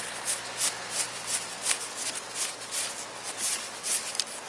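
Ratchet wrench clicking steadily, about three clicks a second, as it backs out an ignition coil bolt on a Toyota VVT-i engine; the clicking stops a little after four seconds in.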